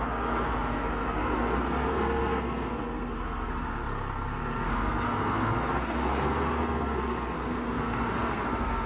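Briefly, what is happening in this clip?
Rapid clicking and ratcheting of remote-controlled toy excavator gears and small motors.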